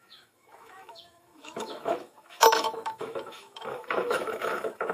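Irregular metal clinking and rattling of a steel tool worked inside a scooter's front wheel hub, against the broken remains of the wheel bearing. It starts about two seconds in, with a sharp clink shortly after and denser clattering near the end.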